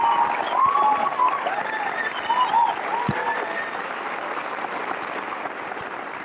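Studio audience applauding, with voices calling out over the clapping in the first three seconds. The applause then fades away gradually.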